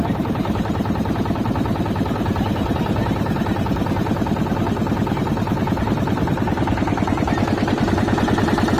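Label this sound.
boat engine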